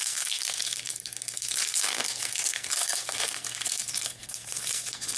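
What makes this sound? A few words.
card pack wrapper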